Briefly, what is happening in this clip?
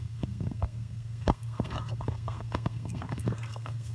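A cat biting and chewing blades of cat grass close to the microphone: a run of small, irregular crunching clicks.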